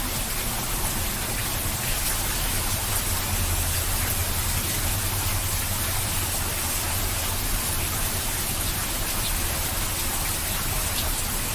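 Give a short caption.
Heavy rain falling into a shallow layer of standing water: a steady, dense hiss of splashing drops that does not let up.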